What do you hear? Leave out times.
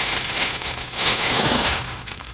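Clear plastic wrapping crinkling and rustling as it is handled and pulled off a pair of sunglasses.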